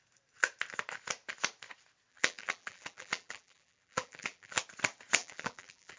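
A deck of tarot and oracle cards being shuffled by hand, in three short bursts of rapid clicks with brief pauses between.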